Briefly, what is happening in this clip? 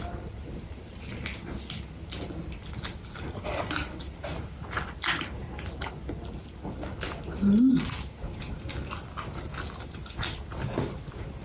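Close-miked eating of a chicken adobo drumstick: soft, wet chewing and biting with irregular mouth clicks and smacks.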